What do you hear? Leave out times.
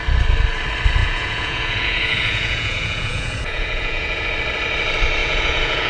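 Model-truck engine sounds from the sound units of 1/14-scale RC trucks, running steadily with a mechanical whine.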